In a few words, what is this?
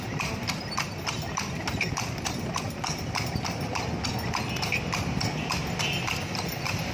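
horse hooves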